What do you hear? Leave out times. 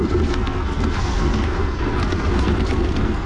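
Steady outdoor road noise with a low rumble of wind on the microphone, with no distinct single event.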